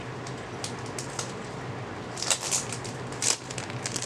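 Clear plastic packaging bag crinkling as it is handled and opened, in short bursts about two and a half seconds in and again about a second later, over a steady low hum.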